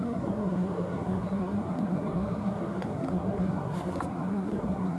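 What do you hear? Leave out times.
Steady mechanical hum: a constant low drone over an even rushing noise.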